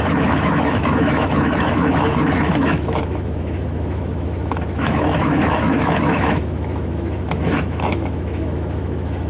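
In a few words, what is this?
pencil sharpener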